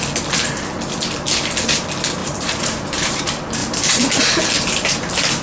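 Plastic wrapper of a trading-card pack crinkling and crackling in irregular bursts as it is twisted and torn open by hand.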